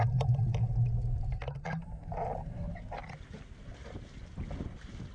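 Underwater splashing and bubbles with a low steady drone, loud at first. The drone drops away about one and a half seconds in, leaving quieter wind and water noise.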